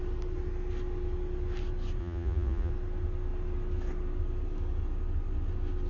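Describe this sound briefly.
Heard inside the cab of a CSX GE ET44AH diesel-electric locomotive: a steady low diesel-engine rumble.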